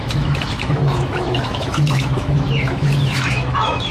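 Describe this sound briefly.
Whole snakehead fish being washed by hand in water in a metal basin: irregular splashing and sloshing with scattered small knocks.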